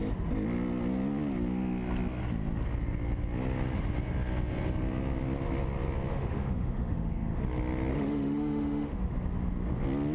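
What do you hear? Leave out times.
250cc four-stroke single-cylinder motocross bike engine, heard close up from the rider's seat, revving up and falling back again and again as the throttle is opened and closed along the trail.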